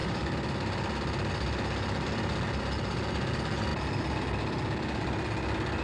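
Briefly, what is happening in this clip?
Steady mechanical rumble and rattle of tunnelling-shield machinery as its hydraulic erector arm lifts concrete lining sections into place.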